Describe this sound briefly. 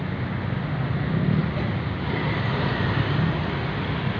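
Steady traffic noise from vehicles on a busy road, an even rushing hum with no break.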